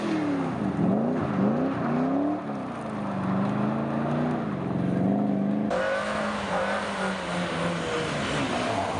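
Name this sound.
car engine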